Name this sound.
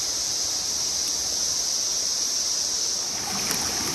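river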